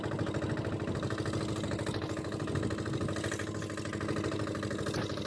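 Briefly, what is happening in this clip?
A boat's engine running steadily under way, heard from on board: a loud, fast, even chugging.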